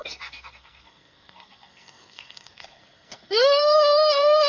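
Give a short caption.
A boy's wordless vocal sounds while eating grilled chicken.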